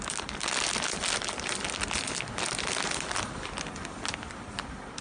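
Clear plastic sock packets crinkling and rustling as a hand shifts and presses them, in irregular bursts. The crinkling is busiest in the first two seconds and sparser later.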